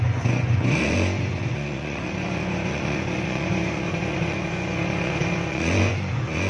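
Engine of a concrete mixer running steadily, its note shifting about a second in and again near the end.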